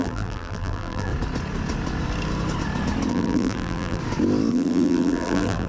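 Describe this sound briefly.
Dirt bike engine revving up and down over and over as the throttle is worked on an off-road trail.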